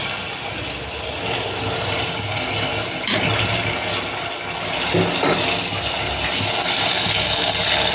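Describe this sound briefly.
A spoon stirring and scraping chicken pieces around an aluminium pressure cooker on high heat, with frying sizzle underneath.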